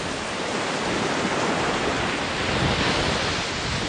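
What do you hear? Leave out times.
Sea wind buffeting the microphone over the wash of waves.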